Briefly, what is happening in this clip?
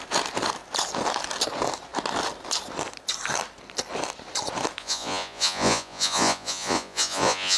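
Crushed ice being chewed close to a clip-on microphone.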